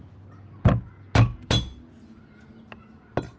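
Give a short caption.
Cleaver chopping through charred root on a thick wooden chopping board, each stroke a sharp knock.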